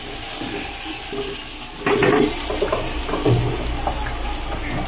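Marinated chicken frying with a quiet steady sizzle inside a closed Dessini double-sided pan. About two seconds in, the pan clatters as it is turned over on the stove grate to cook the other side, followed by a few faint knocks.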